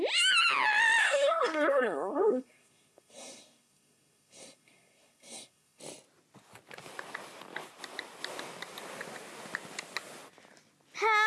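A child's voice imitating a horse's whinny: a long, high, quavering cry that steps down in pitch over about three seconds. Then soft rustling and small clicks as toy horse figures are handled on carpet, and a short high cry near the end.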